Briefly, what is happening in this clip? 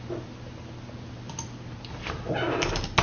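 Typing on a computer keyboard.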